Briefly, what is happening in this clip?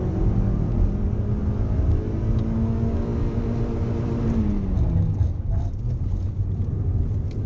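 Mazda MX-5's four-cylinder engine pulling hard on a timed sprint run, heard from onboard.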